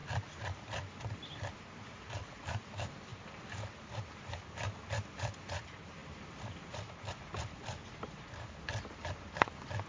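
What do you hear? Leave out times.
A green pepper being grated on a metal box grater.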